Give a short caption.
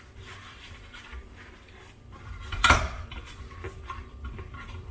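Handling of a manual stainless steel meat slicer: faint knocks and rubs as a paper-towel-wrapped frozen beef roast is shifted on the slicer's tray.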